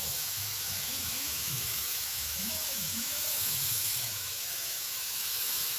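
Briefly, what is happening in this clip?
Compressed-air gravity-feed paint spray gun hissing steadily as paint is sprayed onto a car body.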